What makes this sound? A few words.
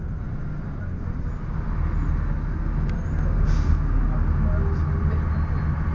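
bus engine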